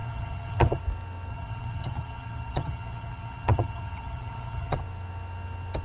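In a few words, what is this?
computer mouse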